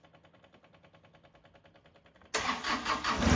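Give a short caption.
Electric fuel pump ticking quickly with the key on, priming the fuel system after a fuel filter change.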